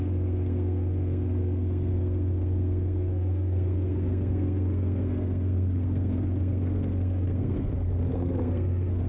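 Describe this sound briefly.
Yakovlev Yak-50's nine-cylinder radial engine and propeller running steadily and loud, heard inside the cockpit during aerobatic flight.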